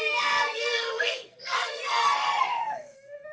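A group of young boys shouting a team cheer in unison: two long, drawn-out shouts, the second sliding down in pitch and trailing off near the end.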